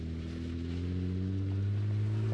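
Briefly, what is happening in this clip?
Jeep Wrangler JL engine pulling under acceleration, its pitch climbing slowly as it grows louder, over a hiss of tyre and wind noise.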